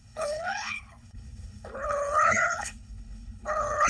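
Long-haired colorpoint cat meowing three times, each meow drawn out for about a second and rising in pitch, over a faint low background hum.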